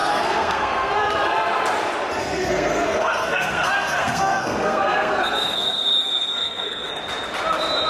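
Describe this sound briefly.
A futsal ball being kicked and bouncing on a hard court floor amid players' shouts in a large sports hall.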